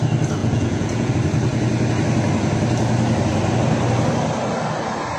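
A steady low engine drone over a constant hiss, easing off near the end.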